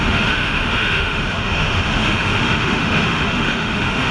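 Steady wind rush and motorcycle engine noise on a helmet-mounted camera while riding at road speed.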